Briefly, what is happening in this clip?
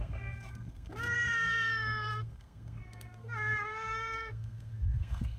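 A cat meowing several times in a row.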